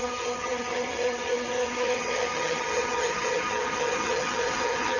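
Cooling fans of a TBE 2000 W pure sine wave inverter running with a steady whirring hum, a little noisy. They have switched on because the inverter has warmed up; its manual says they come on at 45 degrees.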